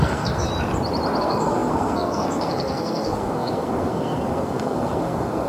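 A small songbird sings two quick runs of high chirps over a faint, steady hiss of open-air ambience.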